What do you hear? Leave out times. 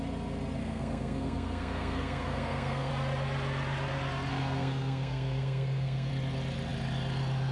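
Stand-on zero-turn lawn mower engine running steadily at an even pitch while mowing. The sound swells and shifts as the mower moves about the lawn.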